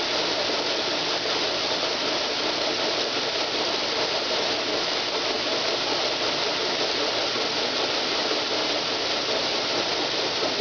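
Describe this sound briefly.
PerMix plow mixer running, its plow arms churning white granules that spray against the clear drum, a steady dense rattling rush.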